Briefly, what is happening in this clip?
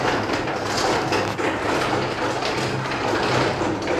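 Wooden gearing of a windmill turning while it grinds: the wooden cogs of the gear wheels and the millstones run with a continuous clattering rumble.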